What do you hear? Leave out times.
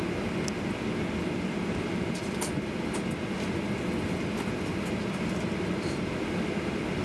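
Cabin noise inside a Boeing 737-800 taxiing: the steady hum and rumble of its CFM56 turbofans at taxi power mixed with rolling noise, with a few faint clicks.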